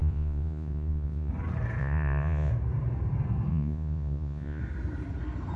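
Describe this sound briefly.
Recorded deep-ocean soundscape played over loudspeakers.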